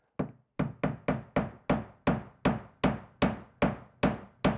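Steel hammer tapping about thirteen times, roughly three strikes a second, on a finish nail held as a makeshift nail set, each strike metal on metal with a short ring. It is setting a finish nail's head just below the surface of wood door trim.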